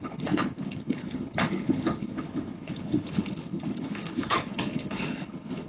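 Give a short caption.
Cumin, mustard, fenugreek and fennel seeds crackling in hot oil in a small tempering pan, with scattered sharp pops, a few of them louder. The pops show the oil is hot enough for the tadka.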